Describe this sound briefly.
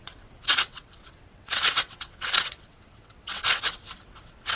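6x6 speedcube being turned by hand: short plastic scraping clicks of the layers turning, in quick irregular flurries with brief pauses between.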